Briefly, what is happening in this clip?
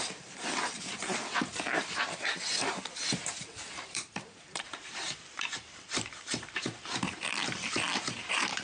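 Wooden mallet striking a carving blade as it cuts into a wooden spoon blank, roughing out the spoon.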